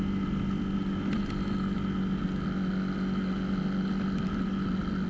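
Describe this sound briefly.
Dirt bike engine running steadily under way.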